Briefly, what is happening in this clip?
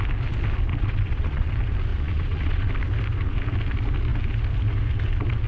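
Steady wind rumble on a GoPro's microphone, with the rough hiss of mountain-bike tyres rolling along a trail.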